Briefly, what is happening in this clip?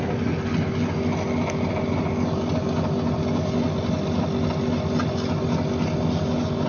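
Outdoor condenser unit of an old Elektroclima split air conditioner running, its compressor and fan giving a steady hum.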